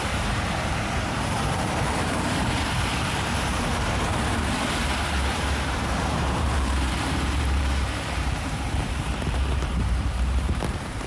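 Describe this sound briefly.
Steady rain hiss with cars passing on a wet road.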